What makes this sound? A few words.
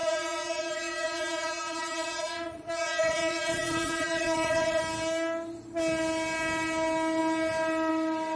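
train horn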